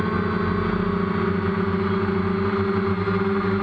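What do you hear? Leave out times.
DJI Phantom quadcopter's electric motors and balanced propellers buzzing steadily in flight, heard close through the GoPro mounted on it. The multi-tone drone shifts slightly in pitch now and then as the motors change speed.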